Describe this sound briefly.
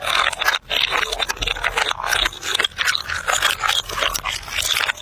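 Glass bottles and jars tumbling down concrete steps with metal-edged treads: a long, irregular run of sharp clinks and knocks, with glass breaking and crunching.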